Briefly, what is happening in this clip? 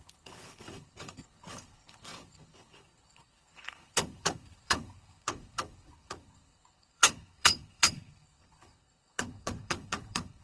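Repeated sharp knocks in quick runs of several strikes, with short pauses between the runs.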